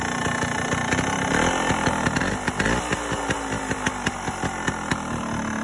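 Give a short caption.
The Scorpa SY250 trials bike's Yamaha TY-Z 250 two-stroke single-cylinder engine running at idle.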